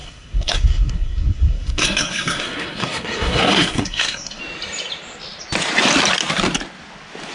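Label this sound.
trowel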